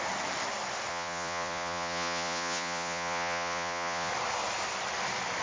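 Cordless EGO Power+ grass trimmer running steadily as it cuts grass, heard from a distance and mixed with steady highway traffic noise.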